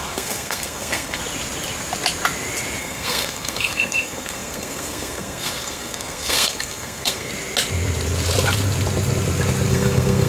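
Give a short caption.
Scattered clicks and knocks of a GPS tracking collar being handled and fastened around an elephant's neck.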